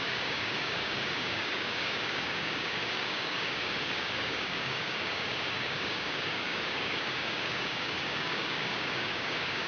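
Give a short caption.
A steady, even hiss, like rushing water.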